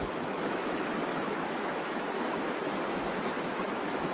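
Fast, shallow river current flowing steadily over a riffle close to the microphone: an even, constant rush of water.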